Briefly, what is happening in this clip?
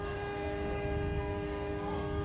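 Train at a station with a steady low rumble.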